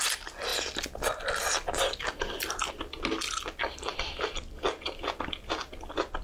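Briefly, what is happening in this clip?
Close-up mouth sounds of a person biting and chewing tomato and whole shrimp topped with green fish roe: dense, irregular crunching and crackling throughout, over a steady low hum.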